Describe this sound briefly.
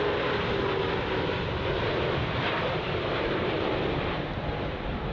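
Boeing 787-9 Dreamliner's Rolls-Royce Trent 1000 jet engines during landing: a steady, loud jet roar.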